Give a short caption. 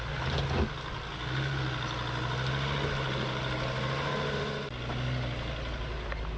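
Jeep Grand Cherokee WJ's 2.7 CRD five-cylinder diesel engine running at low revs as it crawls up a rocky dirt track.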